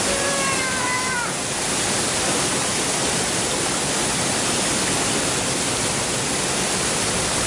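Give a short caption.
Steady, loud rush of flowing water.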